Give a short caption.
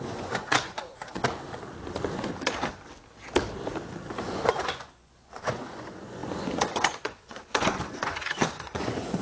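Skateboard wheels rolling on a wooden mini ramp, broken by many irregular sharp clacks and thuds as the board's tail and wheels hit the plywood and boards clatter down after bails.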